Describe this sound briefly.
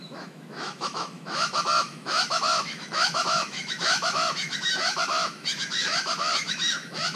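Plain chachalacas calling.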